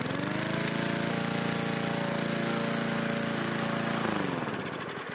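Push lawn mower's small engine revving up over about a second, running steadily at full speed for about three seconds, then slowing down near the end.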